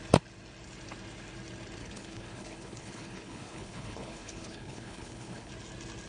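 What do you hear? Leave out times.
Oatmeal and stewed apples cooking in pans on a gas stove.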